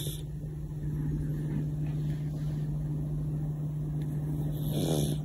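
Sleeping cat snoring through a nose stuffed up by a cold. There are two raspy snores, one at the start and one about five seconds later, and the second has a fluttering rattle.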